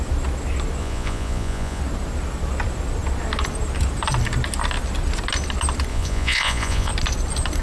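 Scattered sharp clicks and light knocks of a qeej's bamboo pipes being handled, starting about three and a half seconds in, the loudest a little after six seconds, over a low steady hum.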